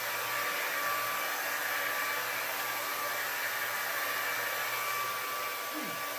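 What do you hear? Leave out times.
Hand-held hair dryer blowing air across a small canvas of wet poured acrylic paint.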